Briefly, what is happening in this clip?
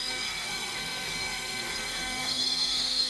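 CNC router spindle milling 6061 aluminium plate with a small end mill: a steady high whine over continuous cutting noise, here running a spring pass, a light repeat finishing cut along the part's profile.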